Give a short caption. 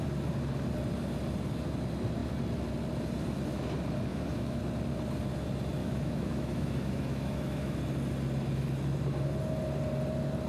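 Sany mini excavator's diesel engine running steadily as it digs.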